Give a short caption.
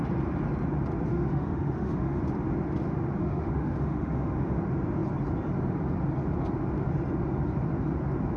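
Steady cabin noise of a Boeing 737 MAX 8 in cruise, heard from a window seat over the wing: the CFM LEAP-1B engine and airflow making an even, loud rush.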